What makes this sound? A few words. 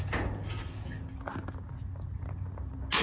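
air rifle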